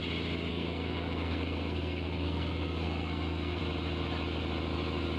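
Fishing boat engine idling with a steady low hum. Near the end the note changes and a whine slides downward in pitch.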